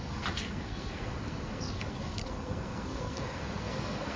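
A person eating Khmer rice noodles with fresh greens: scattered wet chewing and slurping mouth sounds, over a steady low rumble of wind on the microphone.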